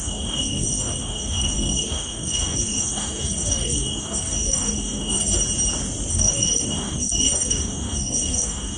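A steady, shrill chorus of insects holding several high pitches at once. Faint footsteps fall about twice a second underneath it.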